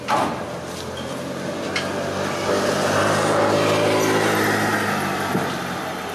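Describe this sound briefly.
A motor vehicle driving past.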